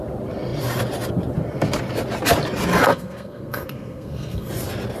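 Loose sheets of heavy coloring-book paper being handled: faint rustling and sliding as one page is put down and the next taken up, with two short taps about two and a half and three seconds in, the second the louder.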